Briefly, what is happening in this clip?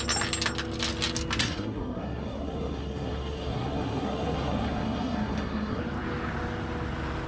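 Engine of the flatbed tow truck running steadily.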